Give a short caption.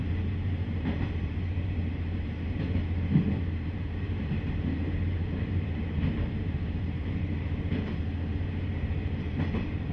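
Inside a KiHa 40 diesel railcar under way: a steady low diesel engine drone with wheel and rail running noise.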